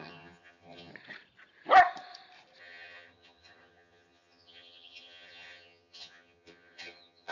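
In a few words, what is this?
dog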